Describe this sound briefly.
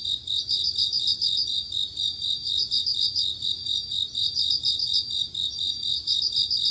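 Crickets chirping in a steady, high-pitched trill.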